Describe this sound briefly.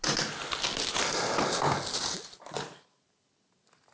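Box cutter slitting the plastic shrink wrap on a trading-card hobby box.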